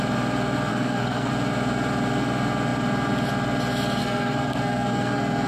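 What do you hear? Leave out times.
A Kubota KX91-3 mini excavator's 28 hp Kubota diesel runs steadily while its boom, arm and bucket are worked hydraulically.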